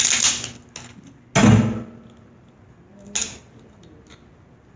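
Dungeness crab shell being cracked open by hand: three sharp, crunchy cracks spread over the first three and a half seconds, with small clicks and snaps between them.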